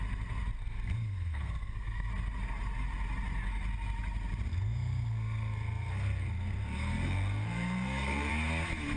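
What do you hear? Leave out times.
Motorcycle engine running steadily under way.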